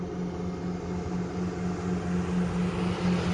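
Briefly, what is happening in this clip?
Farm tractors' diesel engines running along a road, one after another, each growing louder as it approaches and passes.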